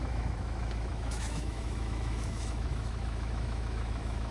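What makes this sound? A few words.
car engine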